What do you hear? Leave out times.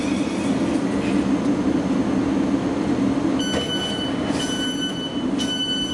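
Thameslink electric train standing at the platform, its equipment giving a steady hum and high whine.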